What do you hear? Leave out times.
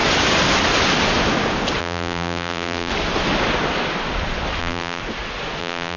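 Small waves breaking and washing up a sandy beach, with wind on the microphone.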